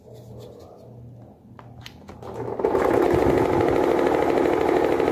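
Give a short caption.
Small electric desk fans running with homemade cut-out blades.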